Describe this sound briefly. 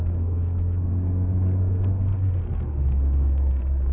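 Car engine and road noise heard from inside the cabin while driving.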